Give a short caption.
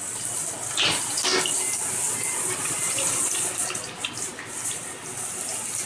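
Flour-coated potato chips dropped into hot oil and sizzling.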